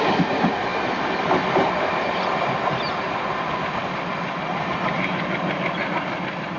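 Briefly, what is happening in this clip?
Passenger coaches of an express train rolling past, wheels clattering over the rail joints.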